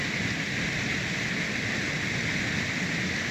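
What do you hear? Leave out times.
Steady rushing of a small mountain stream, an even unbroken water noise.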